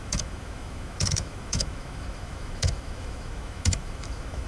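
Computer keyboard keystrokes and mouse clicks: seven sharp clicks, three in quick succession about a second in, then single ones spaced about a second apart.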